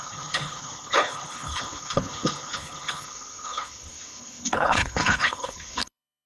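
Motorcycle engine running low, with scattered clicks and knocks. About five seconds in, a loud stretch of rubbing and knocking on the handlebar-mounted action camera as it is handled, which cuts off suddenly about six seconds in.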